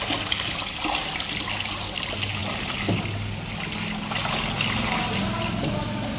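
Thick 90% acid slurry pouring from a plastic bucket into a drum of caustic-soda water while a wooden stick stirs it: a steady watery pouring and sloshing, with a couple of faint knocks. This is the acid slurry being added to the caustic solution in liquid-detergent making.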